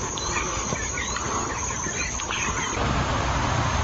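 A steady high-pitched insect drone with scattered short bird chirps. About three seconds in it cuts off, and a low, even outdoor rush takes over.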